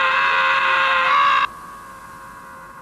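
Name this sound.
scream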